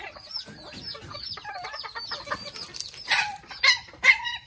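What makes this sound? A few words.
chicken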